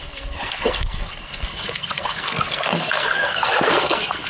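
Leashed otters moving and splashing in shallow water at a muddy bank, with scattered small clicks. A few short high chirps come in the second half.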